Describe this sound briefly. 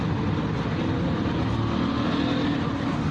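Steady low background rumble with no clear rise or fall.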